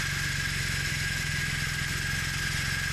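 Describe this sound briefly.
Triumph Rocket III motorcycle's 2.3-litre inline three-cylinder engine idling steadily.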